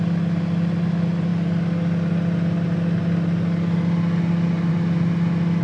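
Microwave oven running with a steady low hum.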